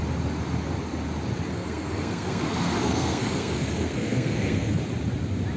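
Small waves breaking and washing up on a sandy beach, with wind buffeting the microphone. The surf swells up about two and a half seconds in.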